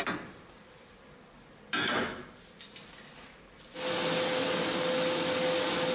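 Two metal clanks as steel parts are set down on a steel welding table, one at the start and one about one and a half seconds in. About three and a half seconds in, a welding arc (TIG torch) strikes and runs with a steady hiss over a single steady hum as the parts are tacked together.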